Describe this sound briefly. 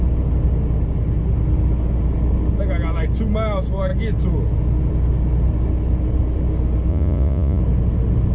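Semi truck's diesel engine and road noise droning steadily inside the cab at highway speed, broken by a few short stretches of a voice.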